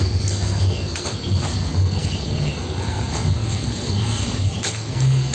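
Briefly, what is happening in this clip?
Insects chirring steadily, with scattered sharp clicks and rustles of fresh-cut grass being handled and eaten by cattle at a feed trough, over an uneven low rumble.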